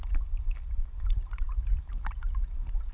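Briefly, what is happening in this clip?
A border collie swimming, heard from a GoPro mounted on its back at water level: irregular splashes and sloshing of lake water over a steady low rumble.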